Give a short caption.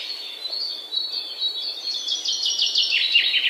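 A bird singing.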